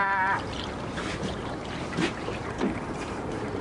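A man's drawn-out, wavering exclamation in the first half second. Then steady wind and river-water noise with a few faint knocks.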